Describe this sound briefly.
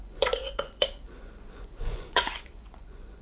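Steel spoon clinking and scraping against a steel plate and a glass jar as chunky pickle is spooned into the jar: irregular sharp clinks, some ringing briefly.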